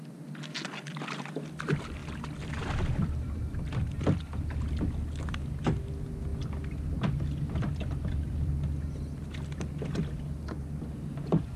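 Steady low rumble of wind and water around a fishing kayak, with scattered sharp knocks and clicks from a fishing rod and reel being worked. The loudest knocks come about three and a half seconds in and near the end.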